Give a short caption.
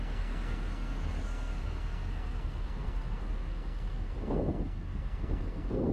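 Claas farm tractor's diesel engine running steadily as it drives past close by, towing a heavy float.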